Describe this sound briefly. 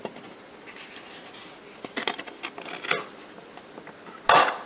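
Scattered small clicks, taps and rustles of hands handling things at a fly-tying vise and moving a foam block of flies.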